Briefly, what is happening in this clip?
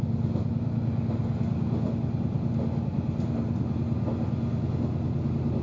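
Inside a KiHa 40 diesel railcar on the move: wheels clattering over the rails with irregular knocks.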